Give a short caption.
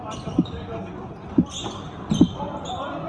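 A basketball dribbled on a hardwood gym floor, with repeated sharp bounces, over the voices and shouts of spectators and players in the gymnasium.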